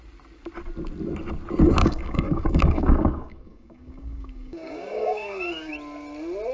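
Underwater knocks and crunching as a shark strikes and bites at the baited camera pole, heard slowed down, the loudest hits a second or so apart. After that comes a low moaning tone that glides down and back up.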